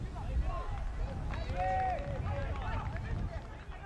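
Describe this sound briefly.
Wind buffeting the microphone as a loud low rumble.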